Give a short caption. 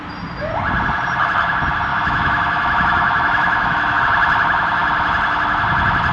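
Emergency vehicle siren over traffic noise.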